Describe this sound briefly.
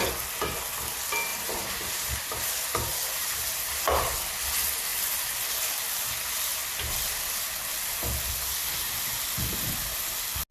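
Chopped onion and garlic sizzling in oil in a coated frying pan while a wooden spoon stirs through them, with occasional clicks of the spoon against the pan.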